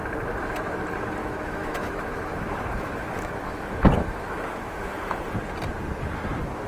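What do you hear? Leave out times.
Wind buffeting the microphone of a bike-mounted action camera over a steady rumble of riding along a city street.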